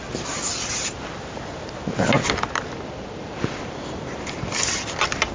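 Handling noises from a fishing pole and its rig: light rubbing, one sharp click about two seconds in, and a few quicker clicks and rubs around four and a half seconds in.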